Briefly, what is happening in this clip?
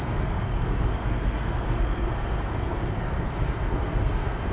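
Steady road and engine noise heard inside the cabin of a moving Maruti Suzuki Baleno, mostly a low rumble.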